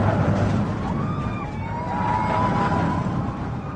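Roller coaster train rumbling loudly along its track, with thin high tones gliding up and down over the rumble.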